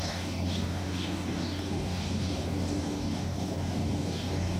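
Steady low outdoor rumble with faint, short high chirps now and then.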